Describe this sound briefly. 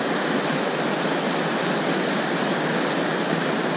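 Whitewater of a river rapid rushing over rocks close around a kayak: a steady, loud hiss of water.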